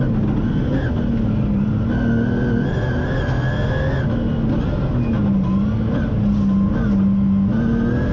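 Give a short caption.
BMW rally car's engine heard from inside the cockpit, its revs climbing and dropping over and over, over steady tyre and road noise on a snow stage.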